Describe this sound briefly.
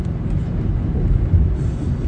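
Steady low rumble of road and engine noise inside the cabin of a moving Honda car.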